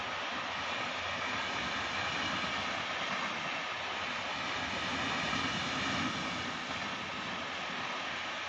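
Passenger coaches of an express train running past close by: a loud, steady rush and rumble of wheels on the rails that carries on unbroken.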